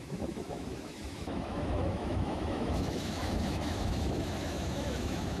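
Rough surf breaking and churning against a pier's concrete pillars, a steady heavy rumble of waves with wind buffeting the microphone; it grows louder about a second in.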